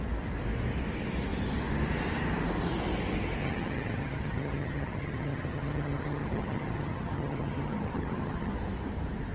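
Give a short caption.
Steady motor-vehicle noise: a low engine drone under road noise, swelling a few times as something passes close.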